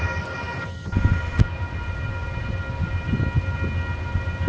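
Level-crossing warning bell ringing steadily as a multi-note tone over a low rumble. There is one sharp knock about one and a half seconds in.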